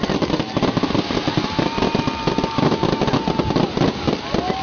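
Fireworks display: a dense run of crackling and popping from many bursting shells and fountains. A long, steady whistle-like tone sounds through the middle, and another starts near the end.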